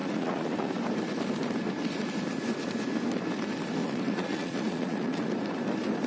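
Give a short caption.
Motorboat engine running steadily under way, with wind noise on the microphone and a faint steady whine above it.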